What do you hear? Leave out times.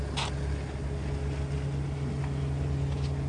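A steady low motor hum over a rumble.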